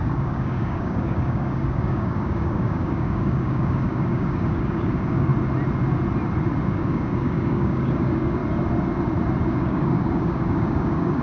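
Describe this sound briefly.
Distant jet noise from a Gulfstream G-IV's Rolls-Royce Tay turbofans as it lands: a steady low rumble with a faint, even high whine.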